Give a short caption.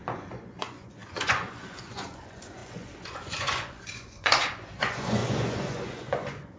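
Handling noise: scattered light clicks and taps.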